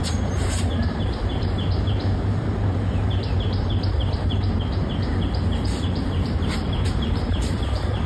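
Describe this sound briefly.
Outdoor ambience: a small bird or insect chirping in quick, evenly repeated high notes over a steady low hum.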